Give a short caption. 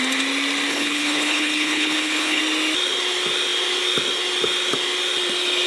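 Electric hand mixer whirring as its wire beaters whip heavy cream in a stainless steel bowl.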